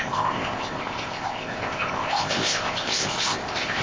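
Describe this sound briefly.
Kitten scrabbling and tumbling inside a nylon pop-up play tent.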